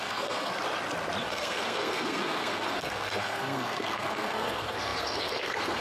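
Creek water flowing in a steady hiss, with a brief splash about five seconds in as a hooked rainbow trout thrashes at the surface.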